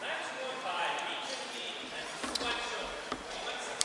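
Indistinct voices talking and calling out in a large sports hall, with a few short sharp knocks in between.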